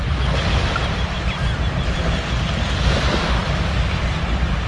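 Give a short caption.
Wind rumbling on the microphone over the soft wash of small waves on a sandy shore.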